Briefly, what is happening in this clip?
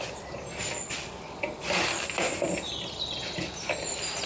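Salad of lettuce, tomato and corn being tossed with plastic salad servers in a plastic bowl.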